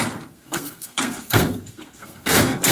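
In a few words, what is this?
footsteps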